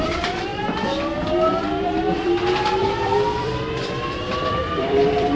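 Kintetsu 1420 series electric train pulling away, its VVVF inverter and traction motors whining in several tones that rise steadily in pitch as it gathers speed. About four and a half seconds in, the whine steps down in pitch and starts rising again.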